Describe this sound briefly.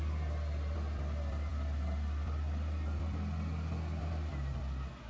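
Wheel loader's diesel engine running hard under load as it digs its bucket into a pile of soil and lifts the load.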